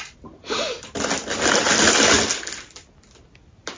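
Crinkling and rustling of packaging being handled, a dense rustle lasting about two seconds from just under a second in, loudest about two seconds in, with a few small clicks around it.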